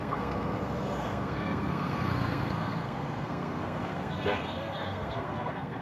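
Street traffic noise with motorbike engines running and crowd voices, and a short horn toot about four and a half seconds in.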